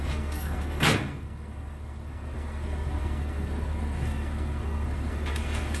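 Crane truck's diesel engine running steadily with a low hum, a short sharp hiss about a second in, and a few light metallic clinks from the lifting chains.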